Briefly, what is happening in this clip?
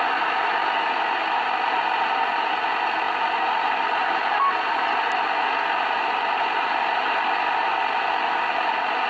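CB radio receiving on lower sideband with no station coming back: a steady hiss of static from the speaker.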